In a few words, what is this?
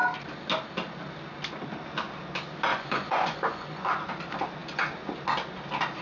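clinking objects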